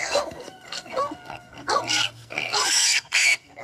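Young feeder pig squealing in a run of loud, short screams while held down, the last ones the loudest; the squeals are protest at being restrained, not pain.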